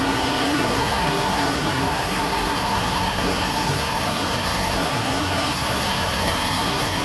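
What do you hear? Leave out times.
Isuzu diesel engine of a trailer-mounted construction heater idling steadily.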